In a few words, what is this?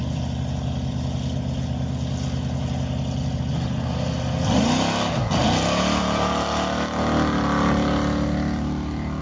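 race car engine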